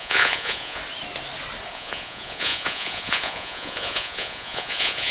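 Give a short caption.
Ferns and leafy weeds being pulled and torn out by hand.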